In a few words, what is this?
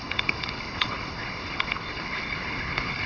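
sparrow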